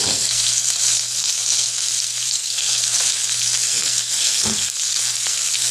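Duck breasts sizzling in a frying pan: a steady hiss with occasional small pops, over a faint low hum. It cuts off suddenly near the end.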